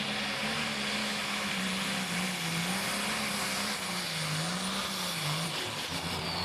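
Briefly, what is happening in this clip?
Turbocharged diesel engine of a John Deere super stock pulling tractor running hard: a deep pulsing note climbs slowly.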